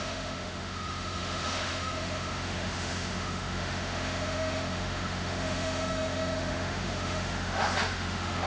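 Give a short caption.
Rubbing and scrubbing on surfaces during car detailing, over a steady low machine hum.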